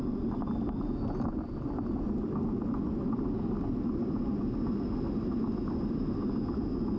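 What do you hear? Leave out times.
Steady rushing wind and road noise on the microphone of a camera riding on a moving bicycle.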